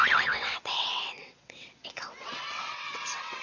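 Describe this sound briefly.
Whispering and small mouth clicks close to a handheld ASMR microphone.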